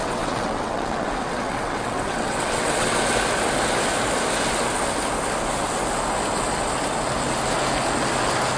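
Minitrains Brigadelok 009 narrow-gauge model locomotive and its wagons running along the track: a steady rolling rattle from wheels and mechanism, getting a little louder about two and a half seconds in as the train comes closer.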